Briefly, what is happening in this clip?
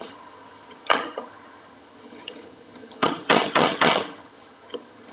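Small hammer tapping short wooden pegs into glued holes in a Chinese cork oak (abemaki) board.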